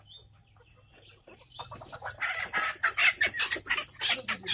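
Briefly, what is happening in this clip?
Village chickens squawking and clucking in alarm as they are caught and carried upside down by the legs.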